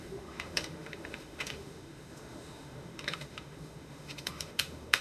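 AA batteries being fitted into a toy bubble gun's plastic battery compartment: scattered light clicks and taps, the sharpest two near the end.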